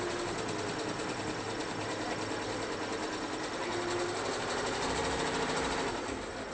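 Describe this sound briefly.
HSW single-head 12-needle computerized embroidery machine stitching at speed: a fast, steady clatter of the needle bar and the drive motor's hum.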